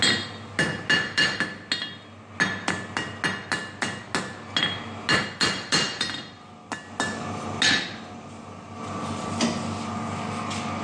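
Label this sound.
hammer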